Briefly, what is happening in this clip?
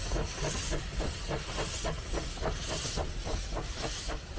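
Narrow-gauge Baldwin steam locomotive pulling away with a train: sharp exhaust chuffs that steadily quicken, over a loud hiss of steam venting from the open cylinder drain cocks.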